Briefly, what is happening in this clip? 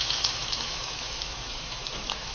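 Punugulu (idli-batter fritters) deep-frying in hot oil in a steel pan.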